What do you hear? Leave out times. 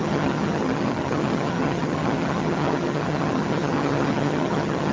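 Loud, steady rush of a fast-flowing river current.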